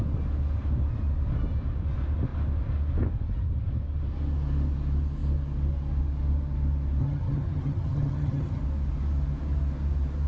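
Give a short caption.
Dutch barge's diesel engine running at a steady low throb while the boat passes under a bridge.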